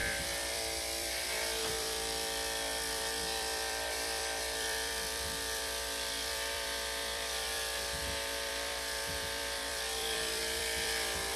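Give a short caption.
Electric dog clippers fitted with a #7 blade running with a steady buzz while clipping a small dog's coat.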